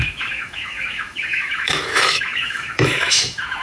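Thick fluffy slime squelching and crackling as a metal spoon stirs and lifts it in a bowl. A few sharp clicks come from the spoon striking the bowl, about one and a half and two and a half seconds in and twice near the end.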